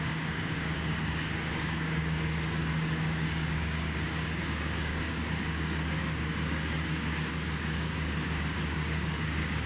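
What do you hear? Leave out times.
Plastic recycling and pelletizing line running: a loud, steady machine drone made of a low hum and a high whine over a dense rush of noise, from the extruder's drive motor and gearbox, the feeder and the blowers.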